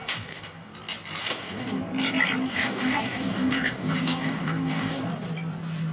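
Wet laundry scrubbed by hand in a basin of water: irregular rubbing and splashing strokes. A low steady tone hums underneath and drops in pitch about four seconds in.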